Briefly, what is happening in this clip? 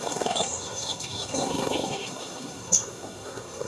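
Small songbirds at a feeder giving faint, short, high chirps and calls, scattered throughout. A few sharp taps stand out.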